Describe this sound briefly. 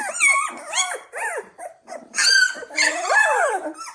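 A litter of 16-day-old Labrador retriever puppies whining and squeaking.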